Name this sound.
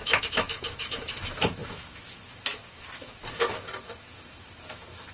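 countertop pieces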